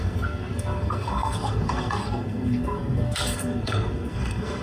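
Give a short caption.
Stainless steel kitchen vessels clinking: a few sharp knocks of steel bowl and sieve against each other.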